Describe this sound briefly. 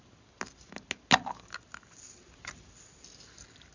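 Handling of a plastic toy capsule ball: scattered sharp clicks and taps as it is handled and opened.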